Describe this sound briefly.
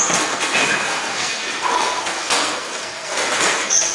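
Boxing gloves landing on gloves and padded headgear during sparring: irregular sharp slaps and thuds, with a few short high squeaks between them.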